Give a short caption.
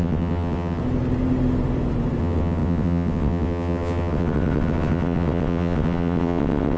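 2009 Chevy Traverse's 3.6-litre direct-injection V6 running under load on the road, heard from inside the cabin, its pitch slowly rising and falling with engine speed.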